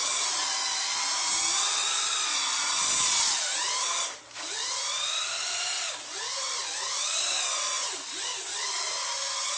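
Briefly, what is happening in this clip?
Duratrax Evader RC truck's electric motor and drivetrain whining at high revs as it spins donuts, the pitch wavering up and down with the throttle.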